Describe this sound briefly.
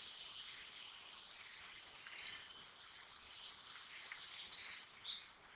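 Forest ambience.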